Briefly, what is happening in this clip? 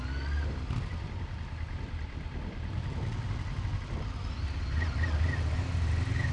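1999 Yamaha YZF-R6's inline-four engine under way, its pitch rising again and again with breaks between: accelerating through the gears.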